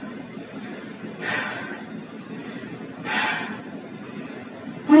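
A woman breathing hard while holding a wall sit: sharp breaths about every two seconds, the last one near the end voiced.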